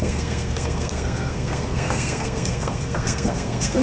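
Pencils scratching faintly on paper as several people write at a table, over a low steady hum.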